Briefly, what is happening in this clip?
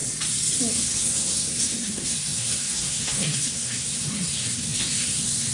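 Water running from a kitchen tap into the sink.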